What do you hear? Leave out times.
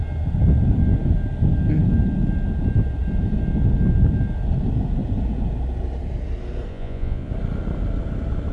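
Rail traffic.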